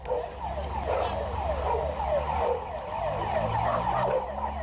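Siren in a fast yelp, falling sweeps about three a second, over a motorcycle engine running.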